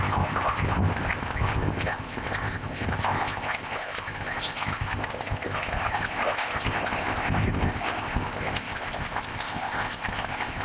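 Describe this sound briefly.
Water rushing and splashing along the hulls of a Windrider 17 trimaran under sail, with wind buffeting the microphone.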